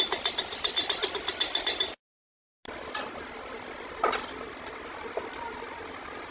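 Hammer rapidly tapping a freshly welded steel roller shaft, about seven ringing metallic strikes a second for a couple of seconds, chipping slag off the weld bead. After a short break, only low workshop background with a few scattered knocks.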